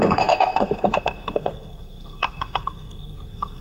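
Porcelain gaiwan lid clinking against the rim of its teacup: a quick run of small clinks for about the first second and a half, then a few single taps spaced apart.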